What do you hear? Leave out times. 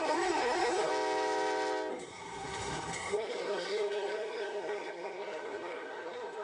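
CSX diesel locomotive's multi-tone air horn sounding the grade-crossing signal.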